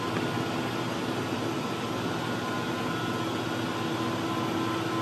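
Steady whirring hum of ventilation or air-conditioning equipment, carrying a few faint steady tones, with a single light click near the end.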